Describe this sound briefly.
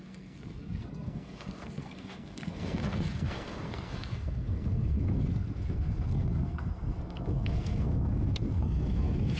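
Strong wind buffeting the microphone on an open boat.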